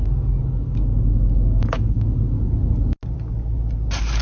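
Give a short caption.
Steady low rumble of a car interior, under scattered clicks, taps and scrapes of cups, a spoon and food containers being handled.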